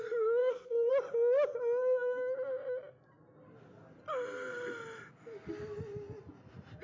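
A high-pitched human voice wailing in long, drawn-out cries with a wavering pitch: one long cry of about three seconds, then two shorter ones about halfway through and near the end.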